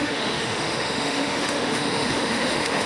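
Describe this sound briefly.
Double-stack intermodal container train rolling past, a steady rumble of steel wheels on rail with repeated clicks.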